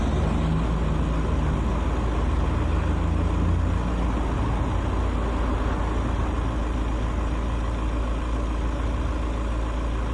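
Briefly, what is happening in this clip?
MAN TGE 3.140 van's four-cylinder turbodiesel idling steadily.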